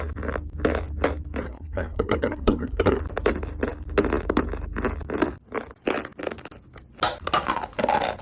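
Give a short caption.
Chalk being bitten and chewed close to the microphone: fast, repeated crunching and grinding. A low hum runs under the first part.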